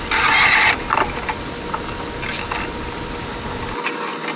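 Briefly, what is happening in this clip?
Scattered light metallic clicks and clatter from a galvanized sheet-metal dust hood and locking pliers being handled and the rivets worked into their holes.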